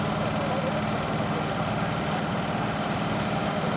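1963 Güldner A2KS Spessart's two-cylinder 880 cc diesel running steadily under load as the tractor drags the pulling sled, with an even, rapid firing beat.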